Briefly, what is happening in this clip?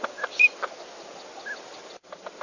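Eurasian teal calling.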